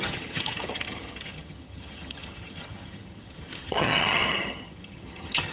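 A person breathes out audibly through the nose once, about four seconds in. A single small, sharp click follows shortly after, amid faint handling sounds.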